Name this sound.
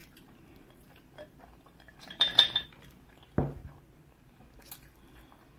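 cutlery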